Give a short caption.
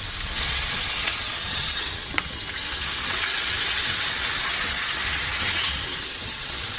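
Bone-in ribeye searing in hot rapeseed oil in a cast-iron skillet, a steady spitting sizzle.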